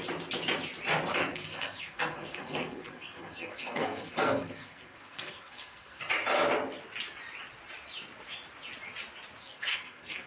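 Steel gate's lock and latch being unlocked and worked by hand: a series of metal clanks and rattles with ringing, the loudest about four and six and a half seconds in. Birds chirp in the background.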